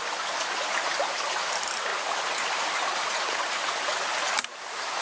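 Steady rushing of a small creek's flowing water, with one sharp click about four and a half seconds in.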